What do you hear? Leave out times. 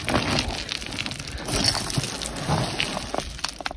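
Footsteps in sandals crunching over loose rock scree, with small stones shifting and clicking underfoot at an uneven pace.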